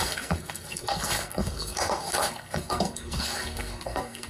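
Kitchen clatter: utensils clinking and knocking against dishes and pans in a string of irregular sharp taps.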